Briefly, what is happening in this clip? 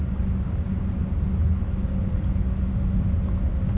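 Passenger train running on the track, heard from inside the carriage: a steady low rumble.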